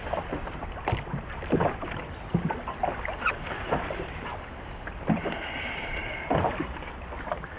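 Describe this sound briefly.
Sea water lapping against the hull of an inflatable boat, with a steady low wind rumble on the microphone and scattered, irregular knocks and taps.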